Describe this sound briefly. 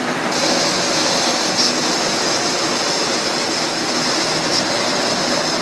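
Steady rushing noise.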